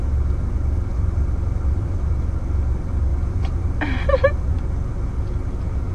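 Steady low rumble of a car heard from inside the cabin, with a few faint clicks and one brief voice-like sound about three and a half seconds in.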